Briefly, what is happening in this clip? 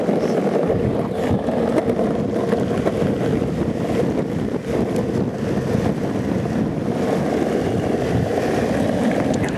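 Longboard wheels rolling fast on asphalt in a continuous steady roar, mixed with headwind buffeting the microphone.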